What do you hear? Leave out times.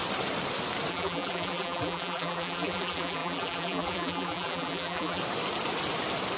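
Steady rain sound, an even hiss with no breaks or changes.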